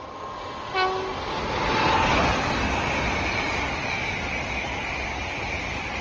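High-speed passenger train passing close at speed on overhead-wired main line. It gives one short horn toot about a second in, then the rush of wheels on rail builds to a peak and holds steady as the coaches go by.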